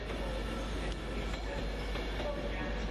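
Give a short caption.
Coaches of a departing passenger train rolling away along the rails, a steady sound of wheels running on the track.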